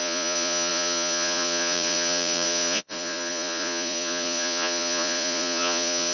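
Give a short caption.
Creality Ender 3 FDM 3D printer running a print: a steady whir from its cooling fans with the stepper motors whining and sliding in pitch as the print head and bed move.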